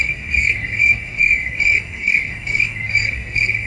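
A cricket chirping steadily, about two chirps a second.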